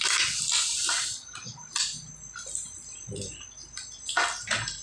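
Charred grilled field rat being torn apart by hand: irregular crackles and snaps as the dry skin and meat are pulled off around a front leg.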